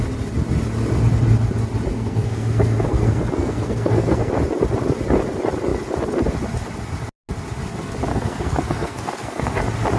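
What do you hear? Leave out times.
Outboard-powered fishing boat running at about 29 mph on open water: a steady engine hum under heavy wind buffeting on the microphone and the rush of the wake.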